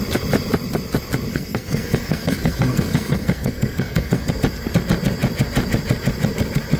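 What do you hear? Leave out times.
Chef's knife rapidly chopping green chili peppers on a wooden cutting board.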